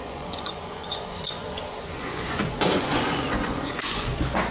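Light metallic clicks and taps of steel tweezers handling small watch wheels against a chronograph movement's metal plate, with a soft rustle and then one louder sharp click about four seconds in.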